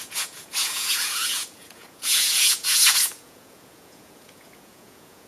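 Styrofoam packing scraping against a cardboard box as a spiral fluorescent light bulb is worked out of it: a few short scuffs, then two longer scrapes of about a second each.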